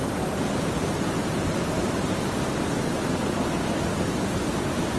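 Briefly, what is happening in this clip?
Mountain stream rushing over rocks and small rapids: a steady, unbroken wash of water noise.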